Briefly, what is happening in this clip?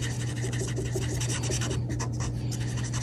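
Felt-tip marker (Mr. Sketch) scribbling on paper in rapid short back-and-forth strokes, coloring in small areas, over a steady low hum.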